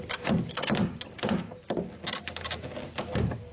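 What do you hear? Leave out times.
Plastic resin shed wall panels and plastic bolts being fitted together: an irregular run of sharp clicks, taps and knocks.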